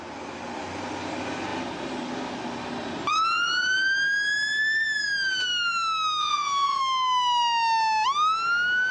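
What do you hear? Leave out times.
Mercedes 1124 fire engine turning out to an emergency call. Its engine builds as it approaches.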